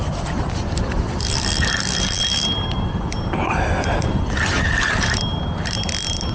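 Fishing reel being cranked in short bursts, each with a thin mechanical whine, as a hooked walleye is reeled in, over a steady low rumble.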